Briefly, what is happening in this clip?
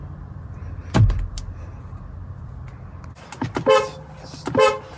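Volkswagen car horn sounded by pressing the steering-wheel pad.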